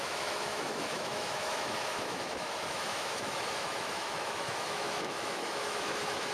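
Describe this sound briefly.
Fendt Ideal 9T combine harvester at work threshing barley: a steady engine drone under a broad, even rushing noise from the machine.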